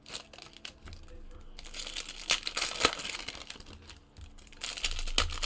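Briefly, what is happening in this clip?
Trading-card pack wrappers being torn open and crinkled by hand, in a series of rustling bursts with brief pauses between them.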